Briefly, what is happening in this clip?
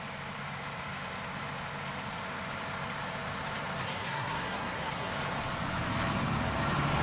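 John Deere 8370R tractor engine running steadily under load while pulling a Horsch Pronto 9DC seed drill through the soil. It grows gradually louder as it comes closer.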